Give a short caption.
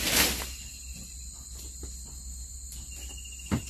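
Sharp knocks of wooden boards and timber pieces being handled and dropped, about nine spread out at uneven gaps, over the steady high buzz of insects.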